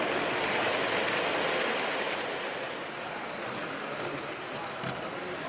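O gauge three-rail model train running past on the layout track: a steady rolling rumble of wheels on rails that swells as the passenger cars go by close and then fades, with a sharp click about four and a half seconds in.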